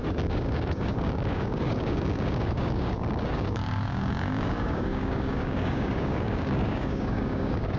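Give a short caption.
Quad (ATV) engine running hard onboard, its pitch rising and falling again and again as the throttle opens and closes, with wind buffeting the microphone.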